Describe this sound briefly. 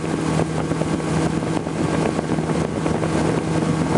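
Motorboat engine running steadily under way, a constant droning note over the rush of wind and water.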